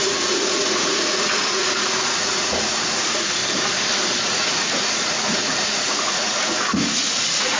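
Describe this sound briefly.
Kitchen faucet running into a stainless steel sink as a gallon paint can is rinsed out under the stream and scrubbed inside with a rag, with a few short knocks of the can against the sink. The water runs steadily.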